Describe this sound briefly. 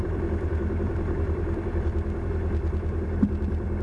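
Cessna 172 Skyhawk's piston engine idling steadily, heard from inside the cabin.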